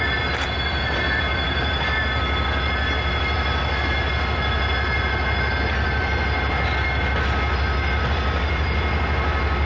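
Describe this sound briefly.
Amtrak passenger train with a P42DC diesel locomotive rolling slowly over a curved steel trestle.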